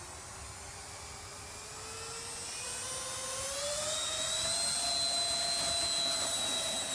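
Four 70 mm electric ducted fans on a large foamboard RC 747 model spooling up on its takeoff roll: a rising whine that grows louder, peaks about four and a half seconds in, then eases slightly.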